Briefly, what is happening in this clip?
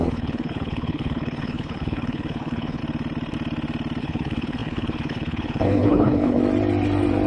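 2011 Sherco 3.0i F enduro motorcycle's single-cylinder four-stroke engine running on a dirt trail, its note changing with the throttle.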